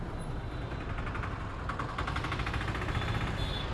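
Slow city traffic heard from a motorcycle beside a truck. A vehicle engine's rapid, even clatter comes in about a second in and grows louder about two seconds in.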